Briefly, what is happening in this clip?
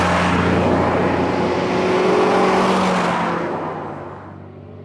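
Cars passing one after another through a bend, their engines accelerating, with engine notes that rise and fall.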